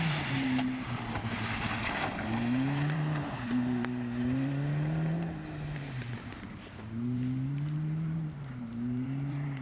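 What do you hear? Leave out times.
Volvo 740 engine at high revs, first as a steady loud drone from inside the car while it churns through mud.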